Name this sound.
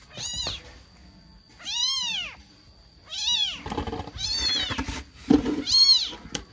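kitten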